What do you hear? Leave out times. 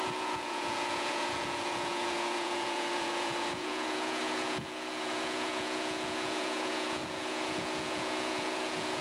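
Motorboat engine running steadily while towing an inner tube.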